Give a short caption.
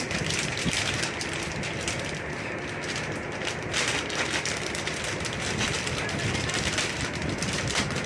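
Food-handling clatter: scattered sharp clicks and taps from a knife, butter paper and a plastic bread bag, with brief crinkling rustles of the bag, over a steady low hiss.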